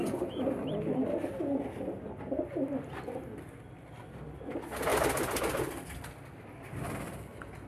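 Pigeons cooing softly, with a brief rustling noise about five seconds in.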